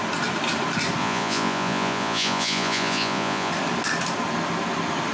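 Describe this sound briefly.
A small steel knife prying open blood clams: scattered sharp clicks and scrapes of the blade against the ribbed shell.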